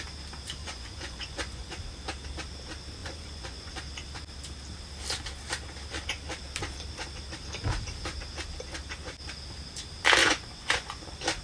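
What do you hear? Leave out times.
Close-up eating sounds: crisp raw herbs and vegetables chewed with many small crunches and wet mouth clicks, with leaves torn apart by hand.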